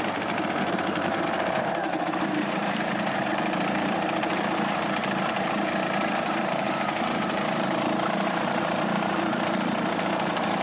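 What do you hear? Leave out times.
Restored British Seagull two-stroke outboard motor running steadily in a test tank.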